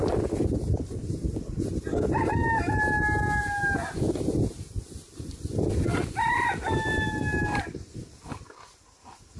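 A rooster crowing twice, each crow a short rising note and then a long held note that falls slightly, over a low rustling noise.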